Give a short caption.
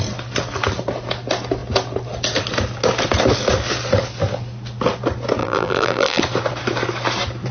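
Plastic shrink wrap being torn off a trading-card blaster box and the cardboard box opened: crinkling plastic, rustling and clicking cardboard.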